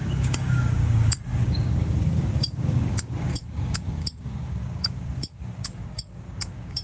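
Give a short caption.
Brass Zippo lighter lid being flipped open and snapped shut over and over.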